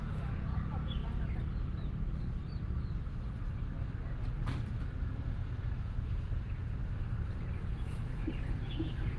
空軍十七村, North Dist., Hsinchu City - Morning street
Vendors, breakfast, Bird call, Traffic sound, Binaural recordings, Sony PCM D100+ Soundman OKM II